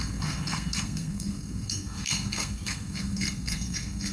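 Ratchet wrench clicking in light, irregular ticks as it screws down the bolt of a stamped steel rocker arm, with one sharper click a little past halfway.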